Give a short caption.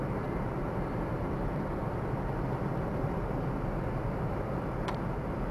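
Steady road and engine noise of a car driving at speed, heard inside the cabin.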